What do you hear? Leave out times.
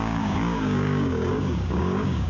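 Engine of a big-tire off-road racing machine revving hard on a mud-pit run, its pitch rising and falling again and again as the throttle is worked.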